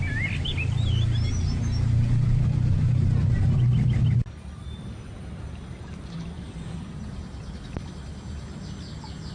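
Outdoor ambience: a bird chirping over a low rumble, cutting off abruptly about four seconds in to a quieter background with a steady high-pitched whine and faint rapid insect trills, and a single sharp click partway through.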